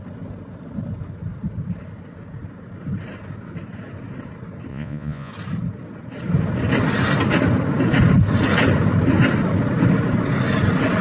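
Gusty wind noise on the microphone over a low outdoor rumble, growing much louder about six and a half seconds in.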